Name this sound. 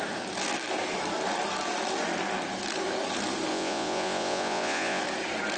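motorcycle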